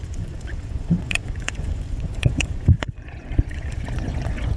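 Underwater sound through an action-camera housing: a steady low rumble of moving water with sharp clicks and knocks every second or so, then a short rushing splash a little after four and a half seconds in as the camera nears the surface.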